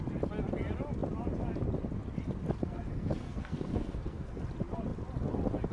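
Wind buffeting the microphone in a steady low rumble, over water running into a concrete fish raceway. Faint voices come through in the first second or so.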